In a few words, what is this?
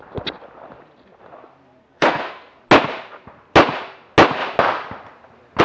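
pistol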